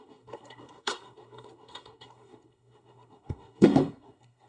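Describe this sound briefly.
Rinsing the mouth with bubblegum mouthwash.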